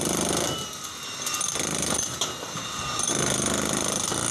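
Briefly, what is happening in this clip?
A handheld electric demolition hammer (jackhammer) chiselling into a concrete wall.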